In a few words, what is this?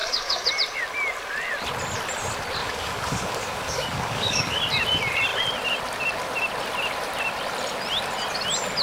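river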